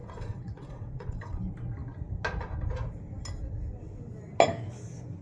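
Steel ladle stirring thick curry gravy in a metal kadai, clinking against the pan several times, with one loud metallic clank about four and a half seconds in.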